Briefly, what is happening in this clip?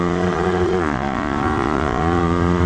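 Yamaha R15 V3 single-cylinder motorcycle engine accelerating hard through the gears.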